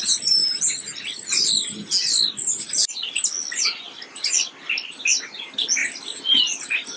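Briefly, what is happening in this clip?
A flock of small songbirds chirping.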